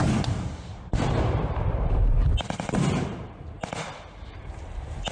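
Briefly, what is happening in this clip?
Combat ambush.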